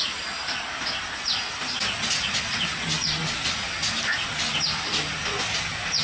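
A bird calling over and over, a short high chirp falling in pitch about every second and a half, with faint scattered clicks underneath.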